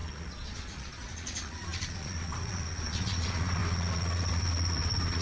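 Outdoor ambience: an insect's steady high-pitched call, with a low engine rumble that grows louder from about halfway through and is loudest near the end.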